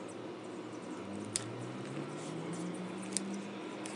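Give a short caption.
Scissors snipping through folded paper, with crisp clicks and paper rustling in the first part.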